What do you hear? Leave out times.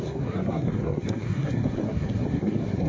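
Steady low rumble of a vehicle running along a road, mixed with wind buffeting the microphone while riding.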